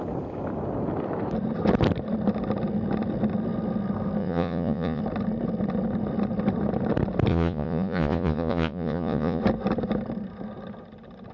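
Electric mountain bike riding down a dirt trail: tyres rolling over dirt with rattles and sharp knocks over bumps and a steady low hum, growing quieter near the end.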